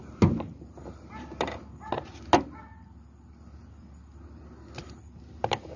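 About five sharp knocks and clunks from work on a boat's seat, irregularly spaced. The loudest come about a second and two and a half seconds in, with a quieter stretch before a last knock near the end.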